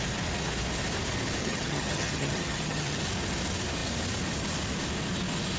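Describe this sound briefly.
Freight cars of a long mixed freight train rolling past close by: a steady rumble of steel wheels on the rails with rhythmic clatter as the trucks cross rail joints.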